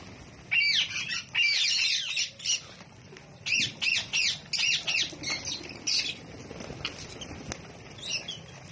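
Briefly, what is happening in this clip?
Mixed flock of small parrots, sun conures and lovebirds, squawking and chattering.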